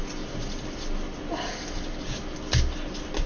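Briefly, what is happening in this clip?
Trading cards being shuffled and handled by gloved hands: scattered light clicks and card-edge snaps.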